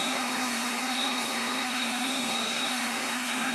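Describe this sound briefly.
Steam locomotive C57 180 standing at a platform, venting steam with a steady hiss over a constant low hum.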